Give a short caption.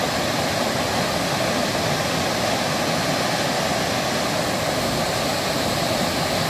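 Waterfall crashing down over rocks into a pool: a loud, steady rush of water.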